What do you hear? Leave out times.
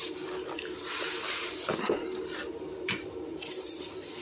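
A styrofoam insert is slid out of a cardboard box and set down, making scraping and rubbing noise with a few sharp knocks.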